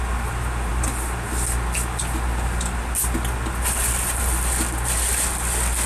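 Plastic bag crinkling and rustling in the hands, with scattered sharp clicks, densest from about halfway through, over a steady low hum.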